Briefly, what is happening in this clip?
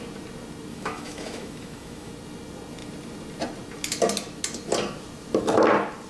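Irregular metal clicks, clinks and scrapes of a screwdriver and needle-nose pliers working on the steel mixer chassis. The pliers hold a broken-loose nut behind the tab while an oversized screw is backed out. Several sharper metallic knocks stand out along the way.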